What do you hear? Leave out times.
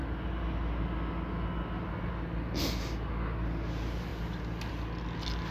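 Low, steady motor hum.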